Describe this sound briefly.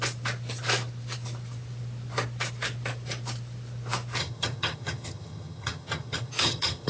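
A deck of tarot cards being shuffled by hand, giving a run of soft, irregular card clicks and slaps.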